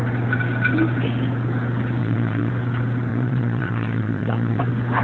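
A steady low hum, with a few faint light clicks near the end.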